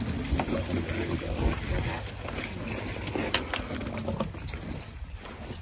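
African elephants shuffling and feeding in dry grass and brush at close range: soft rustling and crackling, with one sharp snap about three and a half seconds in.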